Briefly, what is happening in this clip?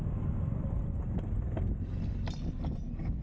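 Motor scooter running along a road, its engine rumbling under wind and road noise.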